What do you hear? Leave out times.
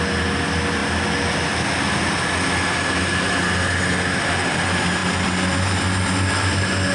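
Great Western Railway Class 180 diesel multiple unit pulling out and running past, its diesel engines droning under load.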